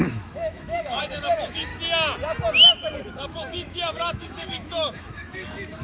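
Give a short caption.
Overlapping shouts and calls, mostly high-pitched children's voices, from players and touchline spectators at a youth football match.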